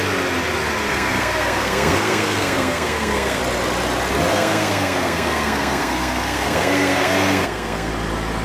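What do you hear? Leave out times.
Hyundai EF Sonata DOHC 16-valve four-cylinder engine running after being started.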